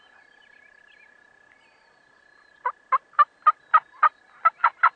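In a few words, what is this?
turkey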